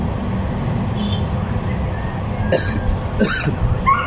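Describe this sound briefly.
Wooden chess pieces set down on a wooden board.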